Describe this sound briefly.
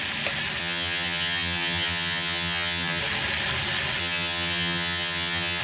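Snails in their shells sizzling in oil in a frying pan.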